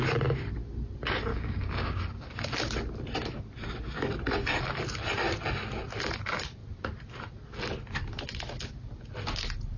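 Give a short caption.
Hands handling a paperboard bento box and the food inside.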